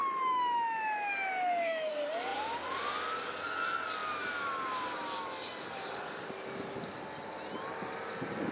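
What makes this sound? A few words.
siren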